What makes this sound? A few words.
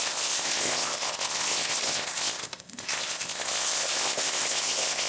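paper wrapper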